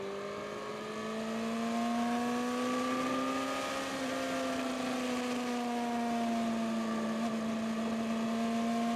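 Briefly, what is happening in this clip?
Yamaha FZ6 Fazer's 600 cc inline-four engine under way, heard from on board.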